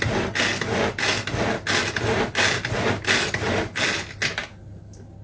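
Tupperware Extra Chef pull-cord chopper being pulled over and over, about three pulls a second, each a rasping whirr of cord and spinning blades chopping the food inside. The pulls stop a little before the end.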